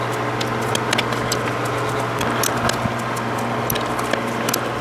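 Scattered light clicks and taps from a four-jaw lathe chuck being turned and its jaws adjusted by hand while an aluminum part is dialed in with a dial indicator, over a steady low hum.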